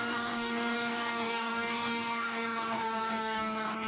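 Engine held at high, steady revs, giving a loud, even drone.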